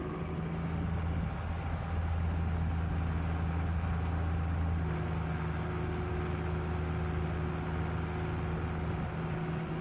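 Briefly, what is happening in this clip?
Cat 304C CR mini excavator's diesel engine running steadily under digging.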